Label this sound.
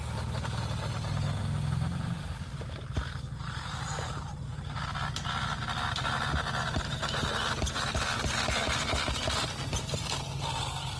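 RC car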